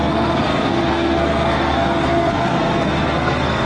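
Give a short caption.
A steady mechanical-sounding hum under a hiss.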